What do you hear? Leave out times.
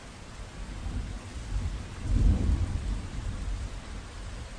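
Steady rain with rolls of thunder.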